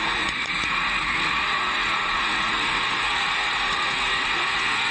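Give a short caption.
Dirt late model race car's V8 engine heard from inside the cockpit at racing speed, loud and steady, its pitch rising and falling several times as the throttle comes on and off, over a constant rush of noise.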